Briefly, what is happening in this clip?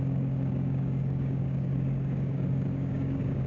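Aerobatic biplane's piston engine and propeller running steadily under power, heard from the cockpit as a loud, even drone.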